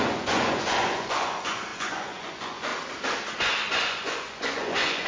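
Hammer blows on sheet-metal body panels, rapid and irregular at about three to four strikes a second, each with a short metallic ring.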